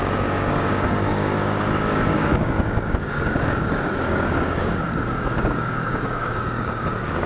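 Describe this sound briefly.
Motorcycle engine running under way, its revs climbing and dropping again and again as it pulls through the gears.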